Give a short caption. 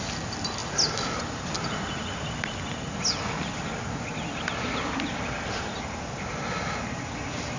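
Irregular light clicks and rustling from footsteps and a small dog's movements on dry grass, with a few brief high chirps.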